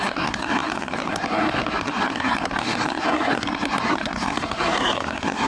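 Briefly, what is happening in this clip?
Aerial fireworks display: a dense, unbroken barrage of shell bursts and crackling, the bangs following one another too fast to count.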